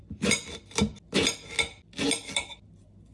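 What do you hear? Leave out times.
A kitchen knife cutting a banana on a plate, the blade clinking against the plate with each cut.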